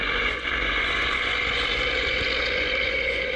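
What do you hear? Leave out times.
A steady high-pitched drone of several held tones, growing gradually louder, over a faint low rumble.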